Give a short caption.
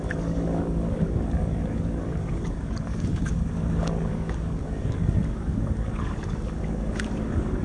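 Kayak being paddled through water, with wind buffeting the microphone and scattered small splashes and knocks.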